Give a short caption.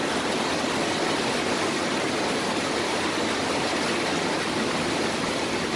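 Heavy thunderstorm rain pouring down steadily, an even unbroken hiss.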